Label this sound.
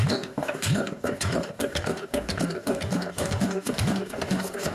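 stationary engine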